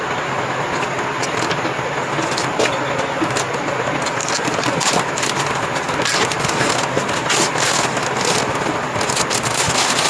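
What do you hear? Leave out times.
Watercolour paper pads in clear plastic wrap being handled: scattered crinkles, rustles and light taps as they are moved and pressed on a table.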